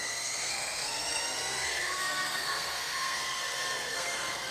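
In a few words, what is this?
RC helicopter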